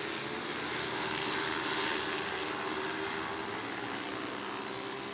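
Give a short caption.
Stock pit bikes racing, their small single-cylinder four-stroke engines revving up and down as they accelerate and brake round the track, several engines heard at once.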